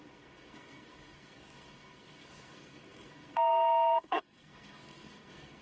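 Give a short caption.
Railroad radio scanner sounding four short bursts of DTMF touch-tones.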